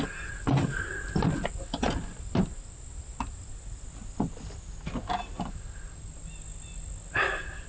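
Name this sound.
footsteps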